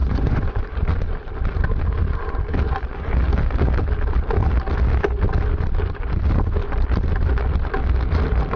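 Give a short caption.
Mountain bike riding down a rough dirt trail, heard from a camera on the handlebar: steady wind rumble on the microphone with constant rattling and clattering of the bike over the ground.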